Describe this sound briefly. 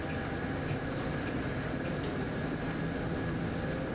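Volvo B8RLE city bus under way, heard from inside the cabin: steady diesel engine and road rumble with scattered light rattles and clicks from the body and fittings, and a thin steady high whine throughout.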